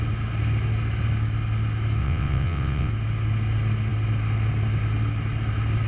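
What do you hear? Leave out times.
Tecnam P92 light aircraft's engine and propeller droning steadily in flight, heard inside the cockpit, a constant low hum under an even rush of noise.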